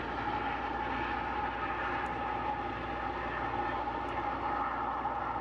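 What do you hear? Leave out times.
Loram rail grinder train passing at work, its dozens of electrically driven grinding stones cutting the railheads: a loud, steady grinding noise with a high whine running through it, over the locomotives' rumble.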